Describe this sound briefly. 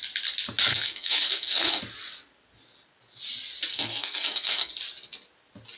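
Foil wrapper of a 2017-18 Synergy hockey card pack being torn open and crinkled by hand.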